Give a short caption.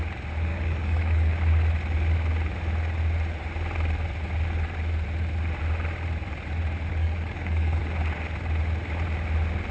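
Eurocopter EC120B helicopter hovering, heard close up: a steady, loud, low churning rotor noise with engine hiss above it.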